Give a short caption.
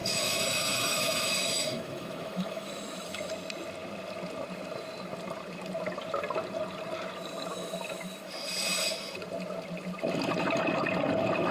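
Scuba diver breathing through a regulator underwater.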